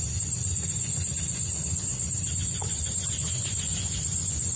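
Steady high-pitched insect chorus, a pulsing buzz, over a low rumble, with one faint short chirp near the middle.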